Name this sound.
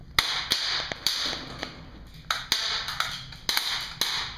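tapping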